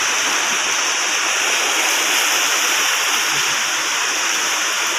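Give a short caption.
Fast-flowing muddy floodwater rushing and churning, a steady, even rush of turbulent water.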